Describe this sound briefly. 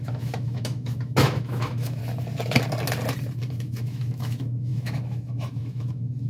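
Paper takeout bag rustling and crinkling as hands reach in and pull food out, with a few sharp clicks and knocks of a cardboard sandwich box being handled. A steady low hum runs underneath.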